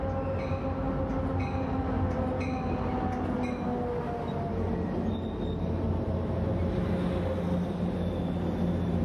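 Amtrak California passenger train with bilevel coaches rolling past close by. The wheels squeal in sustained tones that slowly drop in pitch, over the steady rumble of the cars on the rails.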